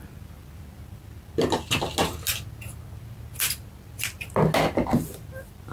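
Scissors trimming the ends of a linen-thread bow: a series of short, sharp snips and clicks, starting about one and a half seconds in.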